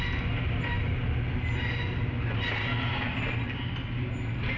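Garage door opener's chain drive running: a steady low mechanical rumble with metallic squealing and rattling over it.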